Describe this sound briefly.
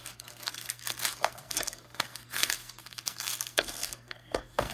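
Foil trading card pack wrappers crinkling and tearing as they are handled and opened, in quick irregular rustles over a low steady hum.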